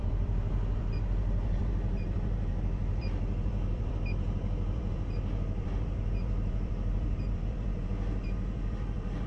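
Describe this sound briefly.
Commercial refrigerator's condensing unit running.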